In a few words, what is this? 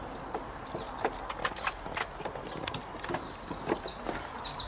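caravan hatch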